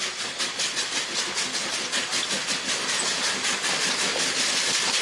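Steam locomotive working along the track: a quick, even beat of exhaust chuffs over hissing steam, growing louder toward the end.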